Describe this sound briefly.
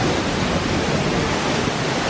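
A tall waterfall pouring into a narrow rock gorge: a loud, steady rush of falling water.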